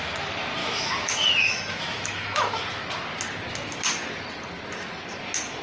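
Alexandrine parakeet eating fruit in its cage: four sharp clicks, spaced about a second and a half apart, over a low steady hum, with a brief high squeak about a second in.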